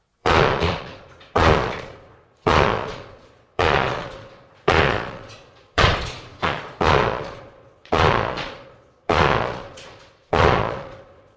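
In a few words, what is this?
impacts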